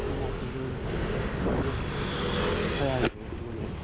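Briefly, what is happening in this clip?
Road vehicle engine running steadily while driving, with road noise.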